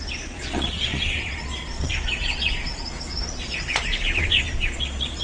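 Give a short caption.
Morning outdoor ambience: many small birds chirping continuously, with a rooster crowing several times over them and a low steady rumble beneath.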